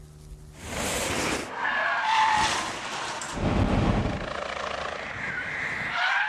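Cars driven hard in a string of fast passes, tyres skidding and squealing, with the squeal standing out about two seconds in and again near six seconds.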